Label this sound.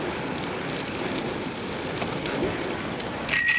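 bicycle bell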